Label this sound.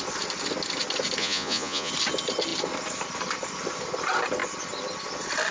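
pipe fittings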